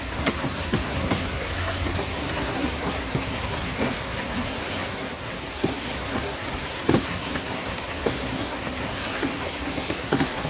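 Steady rain falling, with scattered louder drops splashing close by.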